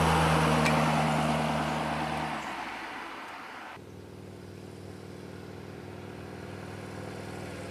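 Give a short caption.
A run of vehicle pass-bys at about 25 mph, each swelling and fading.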